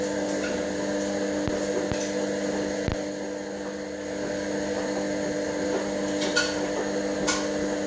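A steady electrical hum of several low tones, broken by three sharp clicks between about one and a half and three seconds in, the last the loudest.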